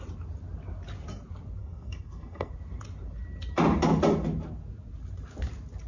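Small clicks and taps of eating and handling boiled quail eggs at a table, then a sudden loud knock or clatter about four seconds in, repeating two or three times and dying away within a second.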